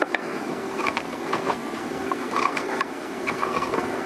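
Handheld angle grinder running steadily while pressed against a metal lamp part, with scattered short scrapes and clicks as the disc bites.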